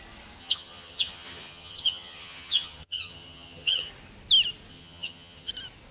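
Asian small-clawed otters giving short, high-pitched chirps that fall in pitch, about a dozen at irregular intervals.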